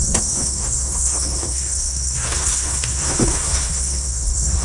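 Several knocks and bumps of gear against a plastic kayak hull, with a brief rush of noise about two and a half seconds in, over a steady high insect buzz and a low wind rumble.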